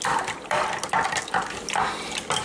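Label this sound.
spoon stirring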